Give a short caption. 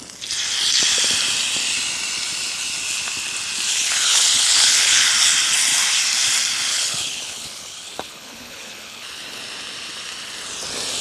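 Beef steak sizzling in a hot pan.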